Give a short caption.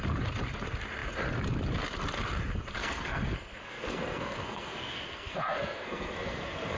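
Mountain bike descending a rocky trail at speed: wind rushing over the microphone, with the tyres rumbling over loose stones and the bike knocking and rattling on the bumps.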